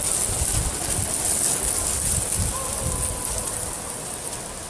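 Outdoor background noise: a steady high-pitched crackling hiss, with wind gusting on the microphone in irregular low rumbles.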